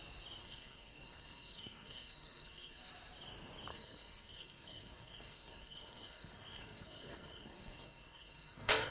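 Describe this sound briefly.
Crickets chirping steadily in a rapid, even rhythm.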